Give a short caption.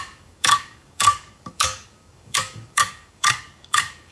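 Slime being squeezed and pressed by hand. There are two runs of dense wet crackling and popping as trapped air bursts out.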